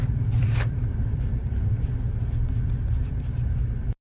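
Hands handling a fabric bow tie strap and its thread at a sewing machine: a couple of short scratchy rustles in the first second, then only a faint steady low hum.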